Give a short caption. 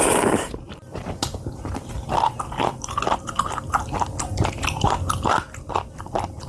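Eating close to the microphone.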